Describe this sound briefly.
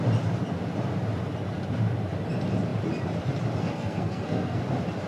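Steady low rumble of a ferry underway, heard from on board: the ship's engine and machinery noise.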